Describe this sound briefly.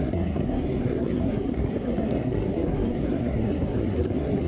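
Rotax 912UL four-cylinder boxer engine of a Kolb Mark III ultralight running throttled back on final approach, under heavy wind rush over the microphone.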